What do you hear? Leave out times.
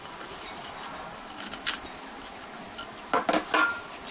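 Glass and ceramic kitchen bowls clinking and knocking lightly while flaked coconut is tipped from one bowl into the other and stirred with a spatula.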